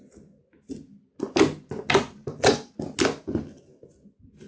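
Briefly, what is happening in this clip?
Thick slime with eyeshadow mixed in, squeezed, folded and pressed by hand, giving runs of squishing, crackling and popping.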